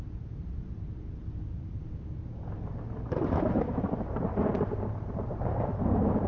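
Low ominous drone that swells into a heavier, rough rumble about three and a half seconds in, with a sharp crack near the middle of the swell.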